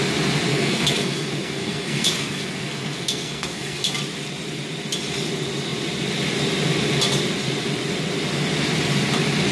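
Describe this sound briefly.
Cabbage and dried pork stir-frying in a wok over a steady sizzle, a metal spatula scraping and clinking against the pan.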